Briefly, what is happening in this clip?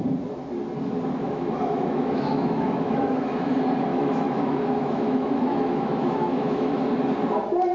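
Hurricane Katrina's winds blowing in a loud, steady rush on a home camcorder recording played back over a hall's speakers.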